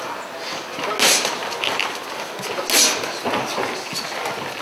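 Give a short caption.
Boxing gloves punching focus mitts.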